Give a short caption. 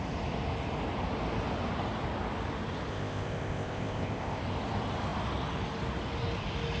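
Airbus A380-841's Rolls-Royce Trent 970 jet engines running at taxi power: a steady rumble with a faint steady whine.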